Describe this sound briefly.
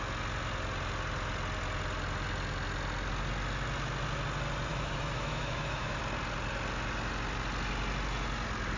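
Tractor engine running steadily with a low, even hum.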